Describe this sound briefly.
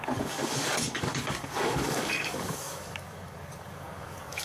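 Keys jangling and clicking as they are handled at the ignition of a Ford bus.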